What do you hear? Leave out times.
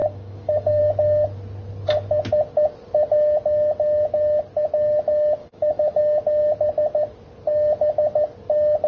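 Morse code (CW) tones from an Icom IC-7300 transceiver, a single pitched tone keyed on and off in dots and dashes at a steady sending speed.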